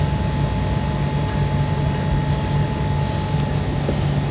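Steady low hum with a thin, steady high tone over an even hiss: constant room background noise.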